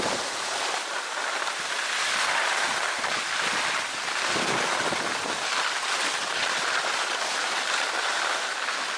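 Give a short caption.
Hiss and scrape of a board sliding over packed snow, swelling and fading as it turns, with wind rushing over the microphone.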